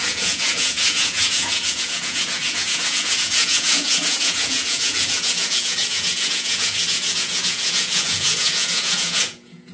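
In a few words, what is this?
hand sanding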